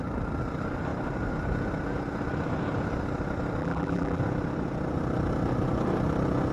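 Motorcycle engine running while riding, a steady hum under an even rushing noise.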